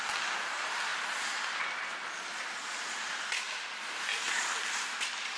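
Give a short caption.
Ice hockey play in a rink: a steady hiss of skates scraping the ice under faint voices, with about five sharp cracks of sticks on the puck or the puck hitting the boards.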